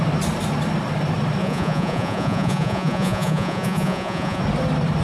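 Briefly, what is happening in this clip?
Steady low rumbling background noise, with a few brief faint scratches of a felt-tip sketch pen colouring on paper.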